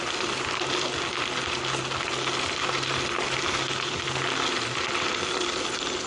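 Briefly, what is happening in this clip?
Mountain bike tyres rolling over a gravel trail: a steady crackling crunch dotted with many small sharp clicks of stones.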